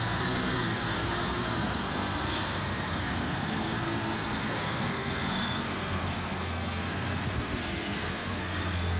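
Steady rushing noise of floodwater and rain on a waterlogged street, with the low hum of vehicle engines moving through the water, strongest in the second half.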